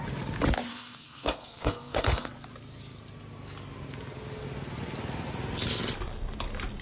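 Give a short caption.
Disposable plastic lighters bursting under a car tyre as it rolls over them.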